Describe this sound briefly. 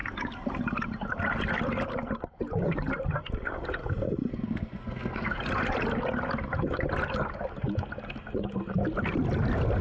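Sea water sloshing and gurgling close to the microphone in uneven surges.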